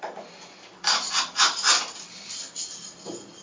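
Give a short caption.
A folding knife blade, the Benchmade Barrage, shaving and scraping a small softwood block in short strokes.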